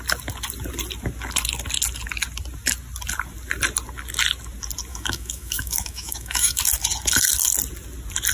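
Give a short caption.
Shikoku dog crunching and chewing a dried fish held in a hand: scattered crisp bites with pauses between them.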